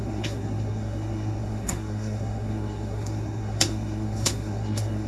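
Close-miked mouth sounds of chewing chow mein noodles: soft, wet clicks, about one a second, over a steady low hum.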